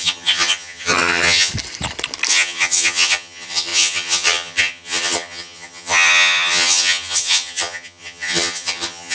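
Crushed plastic water bottle crackling and crinkling as a dog chews on it and tugs against a hand holding the other end: quick irregular crackles throughout, with louder crunching bursts about a second in and again past the middle.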